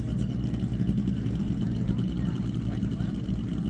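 A steady, low engine drone with a fine regular pulsing, over faint talk from people around.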